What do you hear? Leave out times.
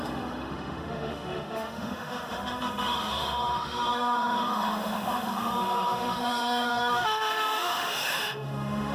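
Big diesel trucks driving past with engines running and horns blowing: a few short toots early on.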